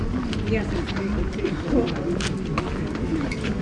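Busy pedestrian street ambience: people talking nearby, mixed with short sharp clicks of footsteps on paving.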